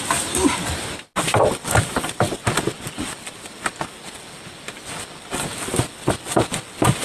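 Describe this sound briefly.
Rustling leaves and brush with scattered knocks and scrapes as a long wooden pole is carried through undergrowth and laid across rocks.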